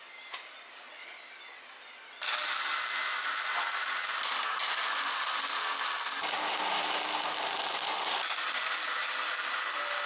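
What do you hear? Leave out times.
A couple of faint clicks.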